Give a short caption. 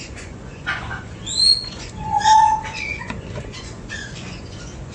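Baby Indian ringneck parakeet chick giving short squawking and chirping calls while being syringe-fed.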